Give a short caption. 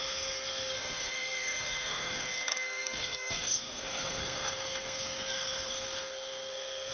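Table saw running and ripping wooden boards into strips: a steady blade hum under the rasp of the cut, in several separate stretches.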